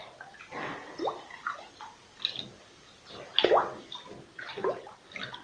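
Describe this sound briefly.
Small splashes and drips of water at an irregular pace.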